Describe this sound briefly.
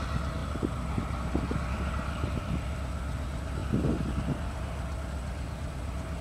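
Diesel-electric locomotive engine running steadily as it hauls a freight train, with scattered clunks from the wheels and cars rolling over the track.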